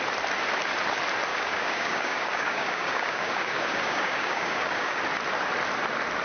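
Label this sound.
audience applause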